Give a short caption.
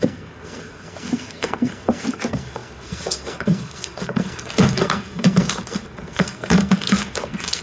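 Hands pressing, squeezing and kneading slime.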